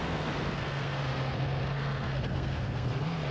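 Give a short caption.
Onboard sound of a 750 Formula racing car at speed: the engine runs hard under a steady rush of wind over the open cockpit.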